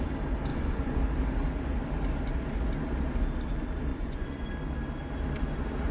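Steady low rumble of a vehicle driving at highway speed, its engine and road noise heard from inside the cab.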